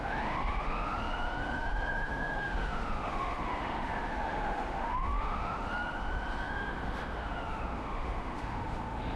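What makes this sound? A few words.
siren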